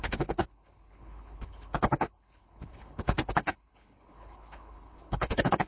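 Claw hammer driving nails into wooden staircase boards: four bursts of quick blows, each about half a second long, with short pauses between.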